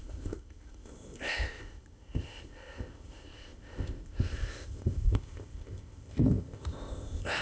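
Handling noises: a hand rummaging through a fabric bag, then scattered rustles and knocks as gear is moved about, a few separate sounds spread over several seconds.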